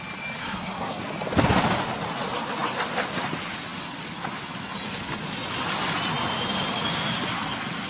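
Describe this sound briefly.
Military transport helicopter running low over the ground.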